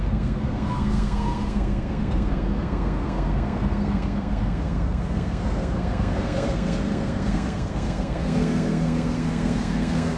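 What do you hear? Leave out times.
Road traffic passing, a steady rumble of vehicle engines and tyres.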